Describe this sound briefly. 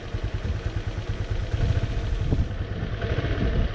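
Motorcycle engine running as the bike rides slowly along a country lane, the engine note swelling and easing a few times with the throttle.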